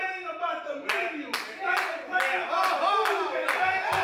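Hand clapping in a steady rhythm, about three claps a second, starting about a second in, over a voice with a pitched, rising-and-falling delivery.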